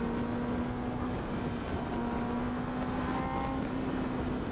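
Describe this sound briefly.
Kawasaki ZX-10R's inline-four engine under way.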